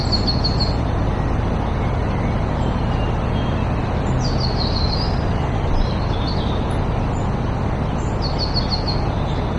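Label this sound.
songbird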